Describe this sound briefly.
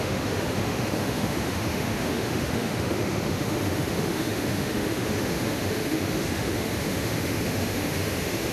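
Water of a rocky stream rushing and splashing over rocks and small cascades.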